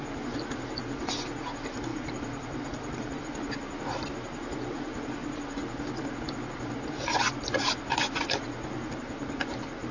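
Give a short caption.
Close-up eating sounds: wooden chopsticks scraping and tapping in a paper takeout box of pad thai noodles, with soft chewing.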